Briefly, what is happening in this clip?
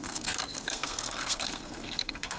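Climbing hardware clinking and knocking, with branches and clothing rustling, as a roped climber moves up a brushy rock face.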